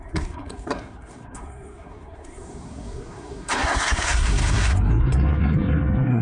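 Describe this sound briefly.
A few small clicks at the exhaust tip.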